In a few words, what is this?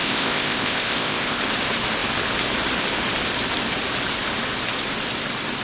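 rain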